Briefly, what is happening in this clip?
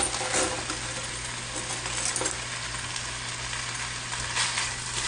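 Sliced deli meat sizzling steadily in hot vegetable oil in a frying pan, with a few light clicks.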